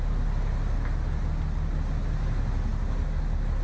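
Steady low drone of a container ship's machinery under way, an even hum with no change.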